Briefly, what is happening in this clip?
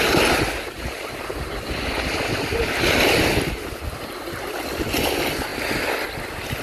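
Small Baltic Sea waves washing up and breaking on a sandy beach.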